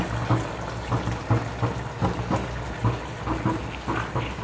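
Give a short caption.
Thick mustard-paste gravy simmering in a wok, bubbling and spluttering with irregular small pops, over a low steady hum.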